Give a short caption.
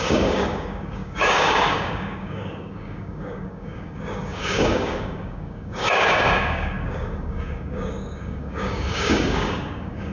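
A man breathing hard and forcefully through a set of double kettlebell jerks.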